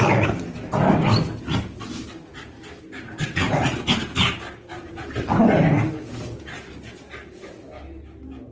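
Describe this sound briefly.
Two street dogs play-fighting: a long stretch of steady, droning growling.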